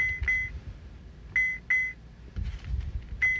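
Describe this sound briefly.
CASKA CA 3631 car head unit giving about a dozen short high beeps, singly and in quick pairs, each acknowledging a key press or screen touch. A few dull knocks from handling come in between.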